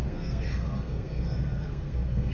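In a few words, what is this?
knife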